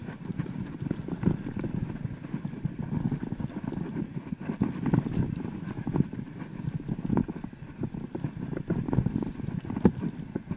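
Mountain bike descending a trail: a continuous rumble of tyres over the ground with many irregular clattering knocks and rattles from the bike as it goes over rough terrain.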